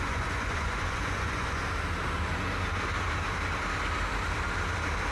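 Tractor engine running steadily under load as a tractor drives over a maize silage clamp, compacting the chopped maize; an even mechanical drone with no breaks or sharp knocks.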